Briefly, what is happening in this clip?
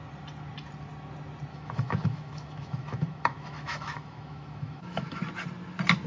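A meat cleaver cutting through raw liver, knocking and scraping on a wooden cutting board in a string of sharp, irregular strokes, over a steady low hum.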